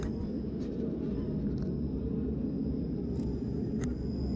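Several short, sharp clicks of a camera shutter firing during a portrait session, spaced unevenly over a steady low city rumble.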